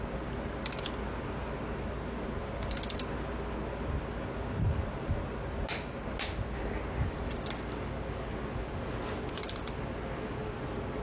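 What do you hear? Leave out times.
Click-type torque wrench ratcheting in short bursts of rapid pawl clicks as intake manifold bolts are drawn down. Between the bursts come a few louder single sharp clicks, in two close pairs, typical of the wrench clicking over at its set torque.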